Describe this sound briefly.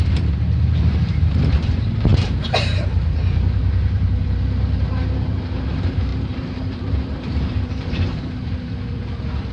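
Double-decker bus engine and drivetrain heard from inside the upper deck.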